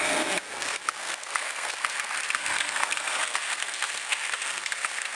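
Spectators applauding, many hands clapping, starting about half a second in and going on steadily.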